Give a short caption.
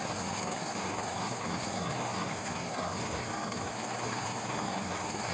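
Heavy diesel engine of large mining machinery running steadily, a constant drone that does not change in pitch or level.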